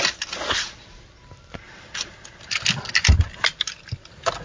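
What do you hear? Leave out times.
Handling noises in a car with its engine off: scattered clicks and knocks, with keys jangling and stretches of rustling.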